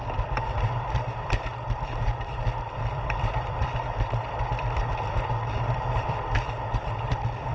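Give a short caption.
Steady low rumble of wind and ride vibration on a handlebar-mounted GoPro Hero 4 as a bicycle rolls along a concrete path, with light scattered ticks.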